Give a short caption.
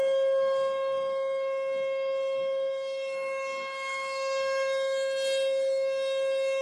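ASC T-128 rotating electromechanical warning siren sounding its steady Alert signal at full speed.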